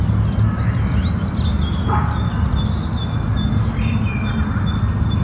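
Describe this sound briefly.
Small birds singing and calling over a steady low background rumble.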